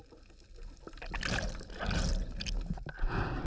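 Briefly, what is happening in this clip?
Water sloshing and bubbling, heard underwater and muffled, with a few sharp knocks.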